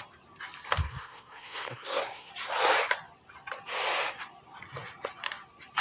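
Hands pressing and rubbing on a plastic basin mould to work a cast concrete weight plate loose: a dull knock about a second in, then several short rasping rubs.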